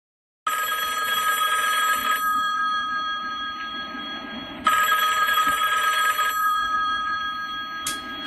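A telephone bell ringing in the classic pattern: bursts of about two seconds with pauses of a few seconds between them, three rings beginning. It starts after a second and a half of silence.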